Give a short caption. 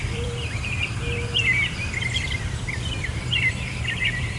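A dense chorus of small birds chirping without pause, many quick overlapping chirps, over a steady low hum.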